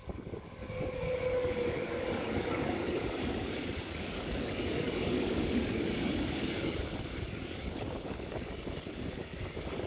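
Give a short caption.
A freight train of tank wagons, hauled by a Class 189 electric locomotive, passing close by. Its wheels rumble and clatter on the rails with many short clicks and knocks.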